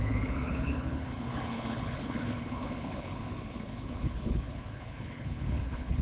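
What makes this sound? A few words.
garbage truck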